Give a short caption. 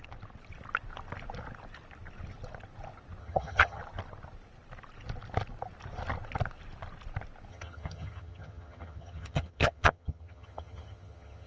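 Wind-chopped sea water sloshing and slapping against a GoPro's waterproof housing held at the surface, with several sharp splash hits at irregular moments.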